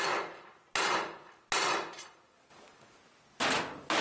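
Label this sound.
hammer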